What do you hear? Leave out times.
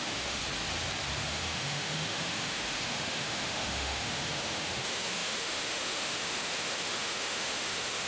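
Small waterfall splashing down over rocks: a steady, even rushing hiss.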